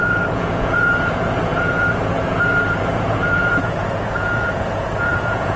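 Travel alarm on a Komatsu tracked hydraulic excavator, beeping about seven times at an even pace of a little more than one beep a second, over the low steady drone of its engine as the machine crawls along on its steel tracks.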